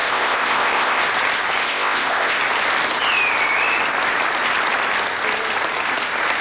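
Theatre audience applauding steadily after a spoken performance, with a brief high whistle about three seconds in.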